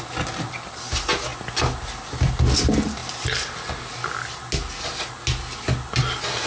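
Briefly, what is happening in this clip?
Scattered light taps and knocks of hands and small utensils working dough on a mat.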